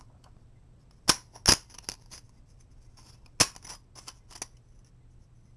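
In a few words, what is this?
aluminum can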